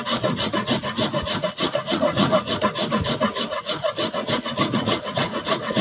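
A solid lump of pot-baked salt being grated on a hand grater, in quick, even rasping strokes, several a second, as it is ground down to powder.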